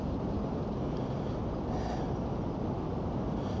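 Steady wind rumble on the microphone, with a couple of faint soft rustles.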